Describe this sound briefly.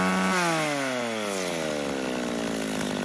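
McCulloch Pro Mac 650 two-stroke chainsaw, its carburettor ungoverned, finishing a cut through a log with its pitch wavering under load.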